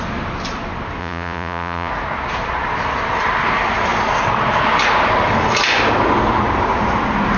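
Road traffic noise: a steady hiss of passing vehicles that swells through the middle and fades slightly near the end, with a light knock about six seconds in.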